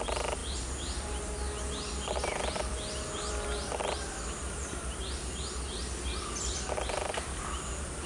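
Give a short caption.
Outdoor ambience of birds calling.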